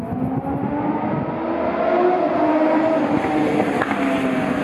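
Dutch double-deck electric train moving through the yard's switches: a whine from its traction drive rises for about two seconds and then eases slightly, over the rumble of the wheels on the rails. A sharp clack about four seconds in.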